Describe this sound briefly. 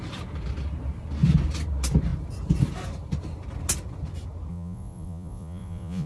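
Handling noise close to the microphone: scattered light knocks and rustles over a low steady rumble.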